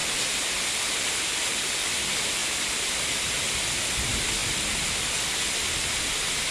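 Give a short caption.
Steady rain hiss during a thunderstorm.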